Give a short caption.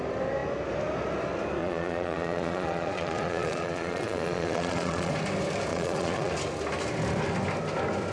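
Bobcat T770 skid steer's diesel engine running hard under load while its high-flow direct-drive brush mower shreds and mulches clumps of English buckthorn, with constant crunching and cracking of wood. The engine pitch dips and recovers at times as the blades bite.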